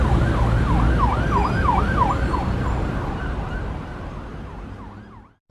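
A siren in a fast up-and-down yelp, about three sweeps a second, over a low steady rumble of traffic. It is loudest about one and a half seconds in, then fades away and cuts off just before the end.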